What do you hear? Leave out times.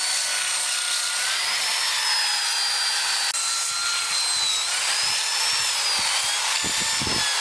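Small high-speed rotary tool with a sanding disc grinding on wood: a steady motor whine over the hiss of abrasive rubbing the wood.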